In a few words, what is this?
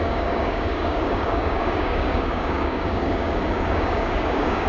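jet engine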